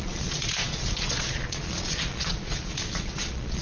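Quick rubbing strokes over bare skin during soft-tissue work on the shoulder and arm: a run of short, dry swishes, about three or four a second.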